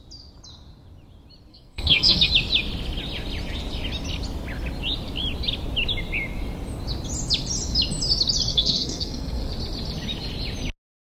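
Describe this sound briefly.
Small birds chirping and trilling in quick high notes.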